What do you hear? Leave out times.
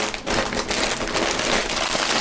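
Clear plastic bag crinkling and rustling as hands open it and work a bundle of plastic drill packets free: continuous crackling with many quick crisp ticks.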